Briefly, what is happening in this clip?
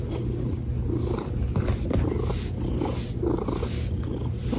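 Domestic cat purring steadily close to the microphone, under frequent short rustles and clicks from a hand rubbing through its fur.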